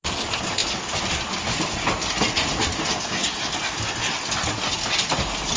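Small dogs' paws clicking and tapping on a slatted bamboo floor as they crowd around to be fed, many quick irregular taps, over a steady high-pitched whine.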